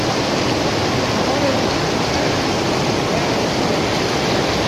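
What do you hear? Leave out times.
Steady rushing of a swollen, muddy river in flood, its fast water churning over rocks and rapids.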